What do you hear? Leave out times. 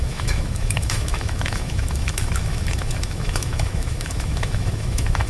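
Wood fire crackling in a fireplace: a steady low rumble of flames under scattered sharp pops and snaps.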